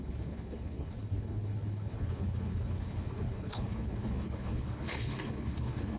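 Shop background noise: a low steady rumble, with a few sharp clicks or taps about three and a half and four and a half seconds in and more near the end.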